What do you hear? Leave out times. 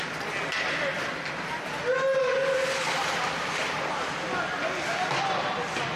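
Ice hockey game sound: voices shouting from the bench and stands, over sticks and puck clacking sharply on the ice. A steady low hum runs underneath.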